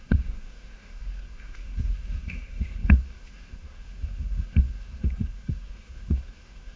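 Footsteps and gear movement of a player crossing a rubble-strewn concrete floor, carried through a body-worn action camera: uneven low thuds and a few sharper clicks over a steady low rumble of camera handling.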